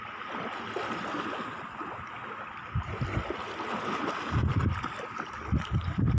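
Shallow seawater washing gently at the shoreline, with splashing as a child wades and then sits down in it. From about four seconds in, wind buffets the microphone in loud, low, rumbling gusts.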